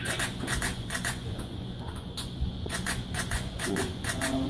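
A run of small, irregular, sharp clicks and light rustles.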